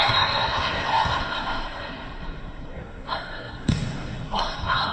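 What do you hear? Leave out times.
Volleyball rally sounds in a large gym: players' shouts and calls, with sharp thuds of the ball being hit and bouncing on the hardwood floor.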